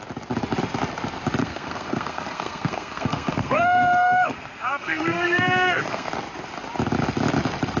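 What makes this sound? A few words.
fireworks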